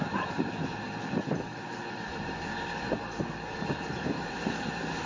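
Auto-rickshaw in motion, heard from inside its open cabin: the small engine runs steadily while the body rattles and clatters with irregular knocks over the road.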